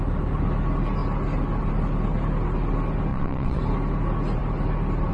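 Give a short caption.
An engine running steadily at constant speed: an unchanging low drone with a steady hum under it.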